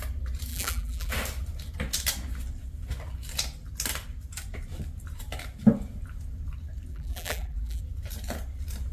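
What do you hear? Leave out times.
A dog chewing a hard snack: irregular crunching bites, over a steady low hum.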